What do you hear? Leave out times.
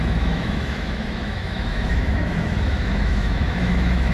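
Rockwell metal lathe running with its headstock open.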